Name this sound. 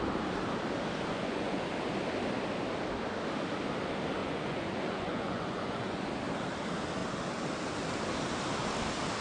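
creek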